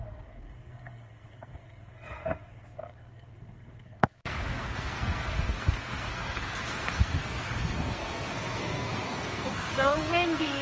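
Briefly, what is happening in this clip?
A 1992 Toyota 4Runner's engine droning steadily inside the cabin on a rough trail, with a few sharp knocks from the bumpy ride.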